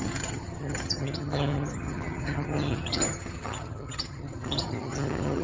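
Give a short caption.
Caged European goldfinches giving scattered short, high chirps, with soft rustling ticks over a low steady hum.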